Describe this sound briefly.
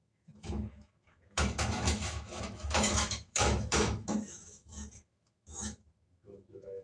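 Kitchen work.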